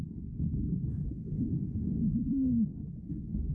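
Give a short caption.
Underwater sound heard through a submerged action camera.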